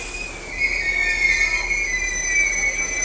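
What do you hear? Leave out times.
Steel wheels of a heritage passenger train's carriages squealing on the rails as the train rolls past.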